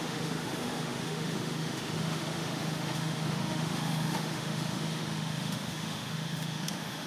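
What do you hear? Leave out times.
Steady low engine hum of a running motor vehicle.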